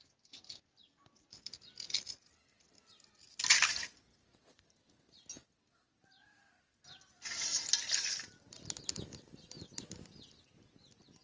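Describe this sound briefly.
Scattered knocks and clatters of handling.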